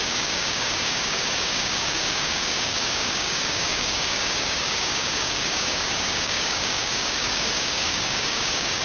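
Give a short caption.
Loud, steady static: an even hiss of white noise, strongest in the high range, with nothing else in it.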